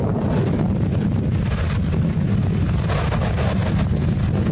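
Wind buffeting the microphone, a steady low rumbling noise.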